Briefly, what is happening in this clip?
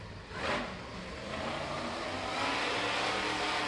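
Rock bouncer buggy's engine working hard as it climbs a steep dirt hill, growing louder.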